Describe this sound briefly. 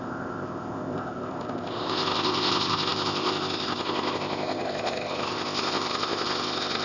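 Delta benchtop drill press motor running steadily.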